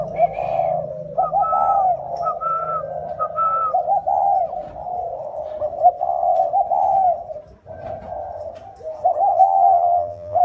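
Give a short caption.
Two caged spotted doves cooing steadily, phrase after phrase, their coos often overlapping. Keepers class one bird's call as the deep 'thổ' voice and the other's as the clear 'còi' voice.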